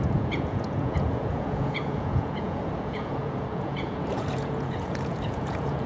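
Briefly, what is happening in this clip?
Steady wind and lake-water noise.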